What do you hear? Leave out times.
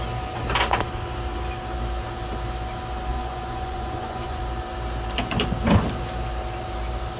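Steady hum of a small USB-powered fan running, with a few light knocks from the plastic grid lid and PVC pipe frame of the hutch being handled.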